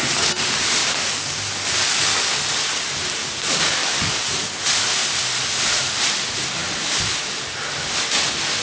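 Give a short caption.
Rustling and crinkling of plastic sheeting as performers handle and move through it, with scattered faint clicks, over a low steady hum.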